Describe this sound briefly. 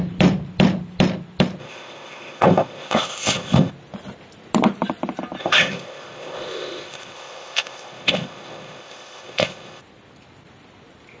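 A wooden mallet striking the copper-capped handle of a chisel, driving it into a softwood board.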